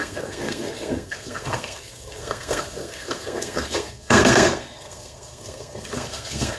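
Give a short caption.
Wooden spatula stirring a thick egusi soup mixture in a stainless steel pot, a steady run of soft, irregular scraping and stirring sounds.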